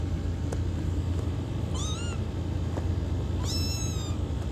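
Kitten meowing twice: a short meow about two seconds in and a longer one near four seconds, each rising and falling in pitch, over a steady low hum.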